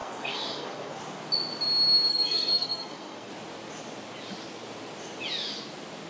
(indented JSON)
{
  "title": "Mikisew Provincial Park, Ontario, Canada - Broad-winged hawk",
  "date": "2016-07-24 19:00:00",
  "description": "Broad-winged hawk on top of tall tree, several other species heard. Also passing car, distant motorboats. Zoom H2n with EQ and levels post.",
  "latitude": "45.82",
  "longitude": "-79.51",
  "altitude": "363",
  "timezone": "America/Toronto"
}